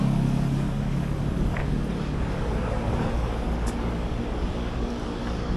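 Steady low hum of city traffic with faint voices of passers-by, and a couple of small brief ticks about one and a half and three and a half seconds in.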